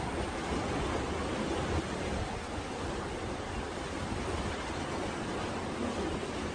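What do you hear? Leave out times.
Sea waves washing against shoreline rocks, with wind buffeting the microphone in gusts.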